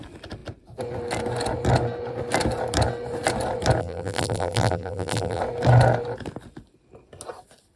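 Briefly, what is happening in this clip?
Electric sewing machine stitching slowly through thick layers of vinyl and interfaced lining.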